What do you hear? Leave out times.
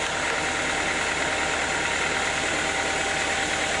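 Band sawmill machinery running steadily, a continuous loud mechanical drone with a steady high-pitched tone over it.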